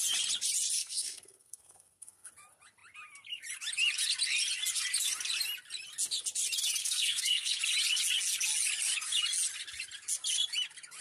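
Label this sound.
budgerigar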